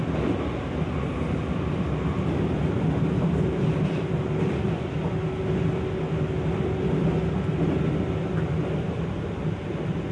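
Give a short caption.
Running sound inside an Izukyu 2100 series electric train, a low-tone car with Toyo Denki TDK806-series traction motors that sound like the JNR MT54B/D. A steady motor and gear whine rides over the wheel and rail rumble.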